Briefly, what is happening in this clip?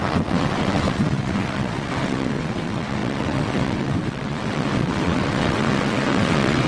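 Ocean surf: waves breaking and washing onto a shore, a steady rushing noise.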